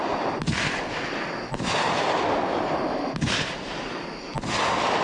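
Aerial fireworks bursting: four sharp bangs about a second or so apart, each followed by a short noisy tail that fades out.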